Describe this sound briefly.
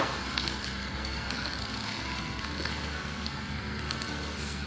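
Aerosol spray-paint can spraying a coat of paint, a steady hiss.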